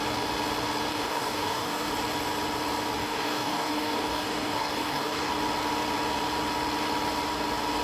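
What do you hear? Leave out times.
TOS FNK 2 universal milling machine running with its spindle turning: a steady motor and gearbox hum with a constant whine.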